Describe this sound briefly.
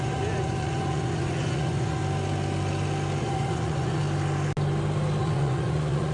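John Deere compact tractor's diesel engine running steadily as it is driven, heard from the driver's seat.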